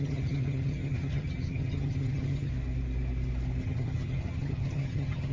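A fishing boat's engine running steadily: a continuous, deep, unchanging hum.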